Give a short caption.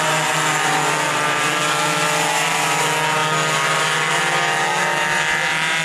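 Several racing kart engines running together on the track, a steady, overlapping drone of engine notes that drift slightly up and down in pitch.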